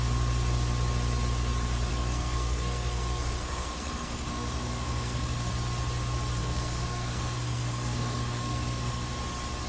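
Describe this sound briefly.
Steady hiss and a constant hum from an old videotape recording.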